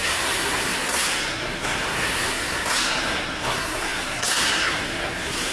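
Three sharp knocks, about a second and a half apart, the last the loudest, over a steady background noise.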